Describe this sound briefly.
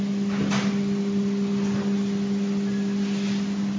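Steady electrical hum made of a few even tones, with a few faint clicks along the way.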